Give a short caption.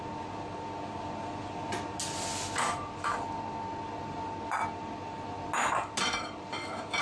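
Kitchen utensils and dishes clinking and knocking irregularly against a counter and cutting board during food preparation, over a steady hum.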